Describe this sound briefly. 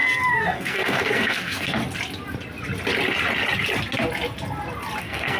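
Wet feathers being pulled by hand from a scalded chicken in a metal basin of water, with splashing and dripping.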